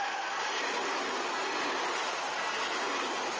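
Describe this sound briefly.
Seibu 6000 series electric train passing close by at speed: steady loud running noise of wheels on rail, with clatter over the rail joints. A level-crossing bell rings faintly beneath it.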